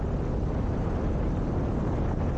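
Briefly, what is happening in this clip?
Tandem paramotor trike's engine and propeller running steadily in flight, a loud unbroken drone heard from just ahead of the propeller cage.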